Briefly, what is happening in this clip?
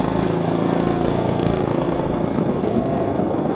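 Rental go-kart driving at speed.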